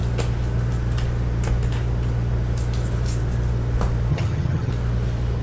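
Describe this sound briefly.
Trading cards being handled and set down on a table: scattered light clicks and taps over a steady low hum.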